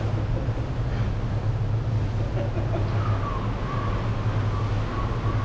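Steady low drone of a cruise ship's engines and onboard machinery, even and unbroken.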